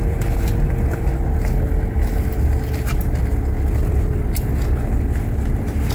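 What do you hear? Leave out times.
Car driving at low speed, heard from inside the cabin: a steady low rumble of engine and tyres, with a faint engine hum that drifts slowly up and down in pitch.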